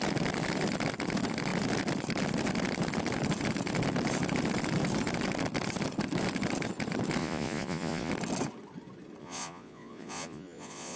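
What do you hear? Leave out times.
Steady rushing wind and tyre noise from a moving bicycle on a city street.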